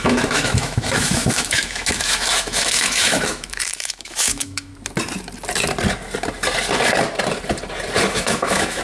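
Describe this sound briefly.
Plastic wrapping crinkling and tearing as a trading card box is unwrapped and opened, with foil card packs handled and set down on a hard table.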